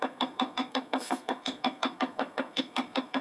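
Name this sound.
mallet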